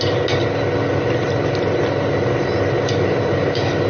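Cooking oil heating in a nonstick kadai on the stove: a faint, steady hiss with a few small, scattered crackles.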